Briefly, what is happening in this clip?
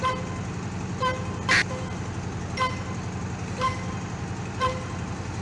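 Inside the cab of a 1991 Chevy C-1500 pickup at about 45–50 mph: a steady engine and road drone.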